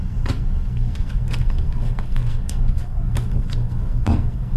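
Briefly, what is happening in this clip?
2020-21 Upper Deck Series 1 hockey card packs being torn open and their wrappers crinkled by hand, in three spells.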